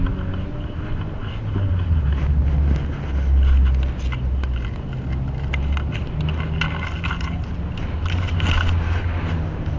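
Low, uneven rumbling and scraping noise from a cat-mounted camera moving through grass, its microphone rubbing against the cat and the grass, with scattered small clicks.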